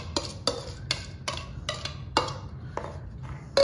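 Metal spoon tapping and scraping against the rim of a small glass bowl to knock chopped cilantro into a mixing bowl: a run of sharp taps, about two or three a second. Near the end comes a short ringing clink of glass, as the small bowl is set down.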